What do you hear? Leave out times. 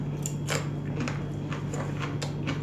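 Small clinks and taps of spoons and dishes at a meal table.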